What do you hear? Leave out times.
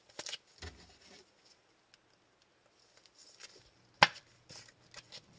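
Trading cards and plastic card holders being handled: scattered soft rustles and clicks.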